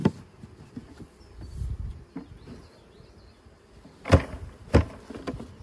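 Plastic bucket full of a honey bee swarm being grabbed and handled over a wooden hive box, giving sharp knocks just after the start and two louder ones about four and five seconds in, over the faint hum of the bees.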